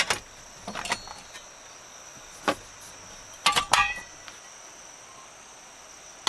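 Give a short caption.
Sharp metallic clicks and clunks as a portable gas camp stove is set up, a gas canister fitted to it and a frying pan set on top, with a steady high insect buzz behind.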